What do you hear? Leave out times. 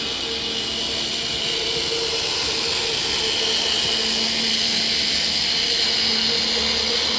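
Z-scale model trains running on the layout.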